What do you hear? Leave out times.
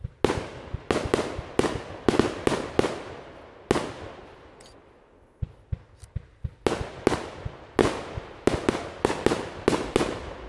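Aerial fireworks going off in four waves.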